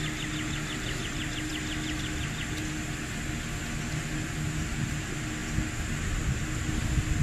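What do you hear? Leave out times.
Open-air ambience with a low wind rumble on the microphone.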